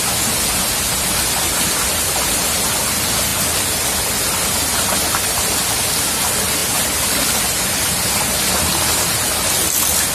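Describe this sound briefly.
Shallow stream running over stones.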